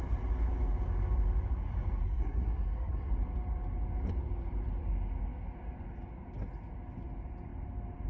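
Car moving slowly, heard from inside the cabin: a steady low engine and road rumble. It grows quieter for a couple of seconds near the end.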